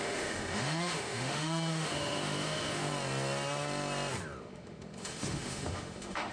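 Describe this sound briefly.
Chainsaw cutting through a gum tree limb: two runs of revving under load with a lower idle between them.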